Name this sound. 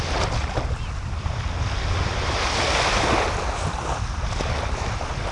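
sea waves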